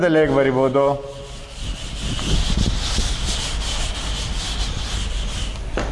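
A chalkboard eraser wiping chalk off a blackboard, scrubbing in rapid back-and-forth strokes from about two seconds in.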